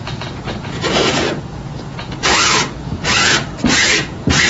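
A squeegee scraping chalk paste across a silkscreen transfer on a board. One faint stroke comes about a second in, then four quicker, louder strokes about two-thirds of a second apart in the second half.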